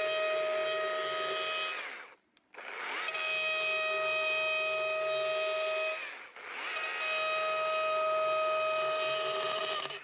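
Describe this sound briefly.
Small gas chainsaw running at high revs while cutting into a wooden board to define carved letters.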